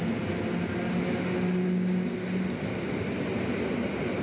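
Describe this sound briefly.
Two-unit EN57 electric multiple unit accelerating past along the platform: a continuous rumble of wheels and traction motors, with a faint low hum that shifts in pitch as the carriages go by.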